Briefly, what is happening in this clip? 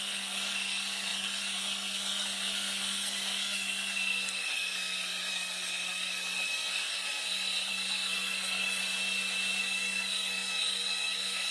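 LEM electric meat grinder running and grinding raw meat, its motor giving a steady hum with a high whine.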